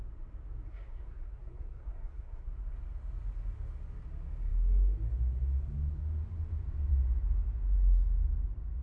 Südbrücke railway bridge, Köln Poll - stairway ambience, passers-by
Köln Südbrück railway bridge, stairway ambience, joggers, bikers and passers-by
(Sony PCM D50, DPA4060)
Cologne, Germany, August 2013